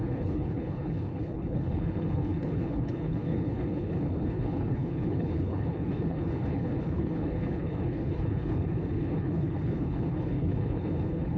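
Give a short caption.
Steady airliner cabin noise heard from a window seat over the wing: a loud, even rumble of engines and airflow with a steady hum, unchanging throughout.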